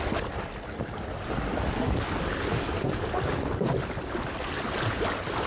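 Water splashing and slapping as a hammerhead shark thrashes its tail at the surface beside the boat, with a few sharper splashes near the middle. Under it runs the low sound of the boat's engine at idle and wind on the microphone.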